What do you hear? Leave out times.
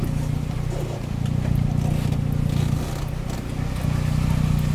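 Car engine and road noise at low speed, heard from inside the cabin.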